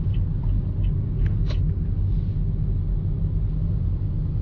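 Steady low rumble of a Toyota Vios sedan in motion, engine and road noise heard from inside the cabin.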